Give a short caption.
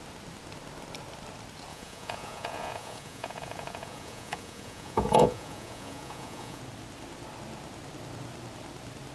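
Small clicks and scrapes of a screwdriver and multimeter probes being worked at an ATV's throttle position sensor, with the engine off.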